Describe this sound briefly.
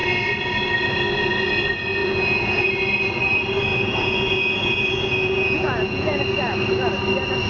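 Wheel flanges of a long freight train of hopper cars squealing as it rounds a tight curve: several steady high-pitched squeals that come and go and overlap, over the rumble of the rolling cars.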